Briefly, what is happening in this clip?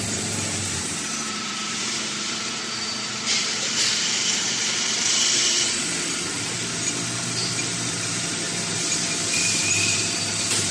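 OMP 400 cc hydraulic orbital motor running on a test bench driven by its hydraulic power unit: a steady mechanical hum with a faint whine.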